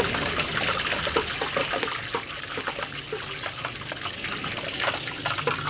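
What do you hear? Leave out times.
Hot cooking oil ladled over a whole chicken hanging above a wok: a steady trickle of oil streaming off the bird and falling back into the wok, with scattered small crackles.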